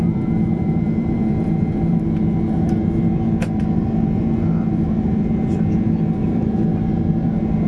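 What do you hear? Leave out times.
Cabin noise of a Boeing 767-300ER at takeoff thrust, heard from a window seat over the engine: a steady, loud jet-engine rush with several steady hum tones, through takeoff and initial climb.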